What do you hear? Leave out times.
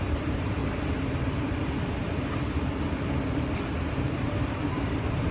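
Diesel engine of a Grove mobile crane running steadily as a low rumble while it holds and lowers a walkway section.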